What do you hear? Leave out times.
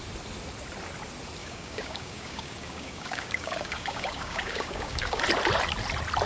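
River water moving along the bank, a steady trickling wash.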